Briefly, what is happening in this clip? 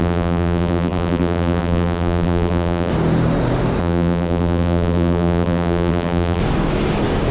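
Large ventilation fans in a dairy barn running steadily: a constant low hum with a rush of moving air.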